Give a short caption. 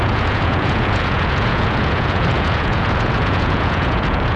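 Loud, steady wind rushing and buffeting over the camera's microphone as a skydiver descends under an open parachute canopy.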